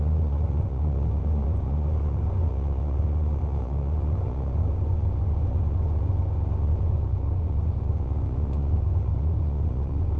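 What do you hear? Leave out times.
Cessna 172's four-cylinder piston engine and propeller running steadily, heard from inside the cabin as a loud drone.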